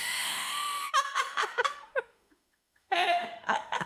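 Women laughing hard: one long held note, then a run of short bursts, and after a brief pause another round of laughter about two and a half seconds in.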